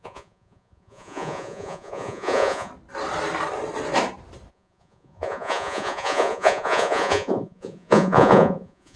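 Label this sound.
pencil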